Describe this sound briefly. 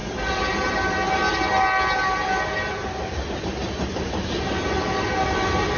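Freight train passing.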